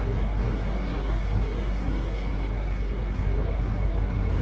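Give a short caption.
Steady low rumble of distant city traffic, an even background hum with no distinct events.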